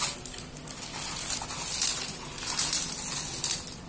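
Crunchy fried sev mixture sprinkled onto puffed rice in a steel bowl: a faint, irregular rustling patter of small dry pieces landing, thickest a couple of seconds in.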